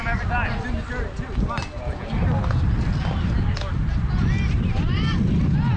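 Several high-pitched children's voices calling and chattering, with wind rumbling on the microphone.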